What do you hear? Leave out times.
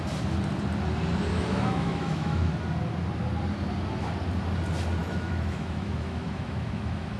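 Steady low background rumble, like distant traffic or machinery, with a few faint light clicks over it.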